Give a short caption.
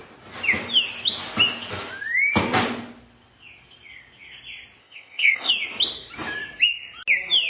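Green-winged saltator (trinca-ferro, Saltator similis) singing phrases of short, loud, rising whistled notes, with a quieter pause mid-way and a few short rough noisy bursts among the phrases.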